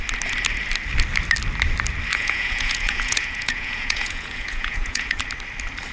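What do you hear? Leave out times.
Rough sea water splashing and sloshing against a sea kayak, with spray crackling in many sharp clicks and a steady hiss of wind-blown chop.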